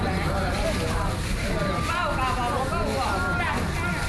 忠烈祠, Hualien City - elderly and greengrocer
Traffic Sound, Birdsong, Morning elderly and greengrocer